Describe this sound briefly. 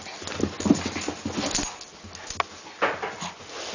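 A Papillon puppy scrambling and tussling on carpet in a game of chase and tug-of-war with a toy.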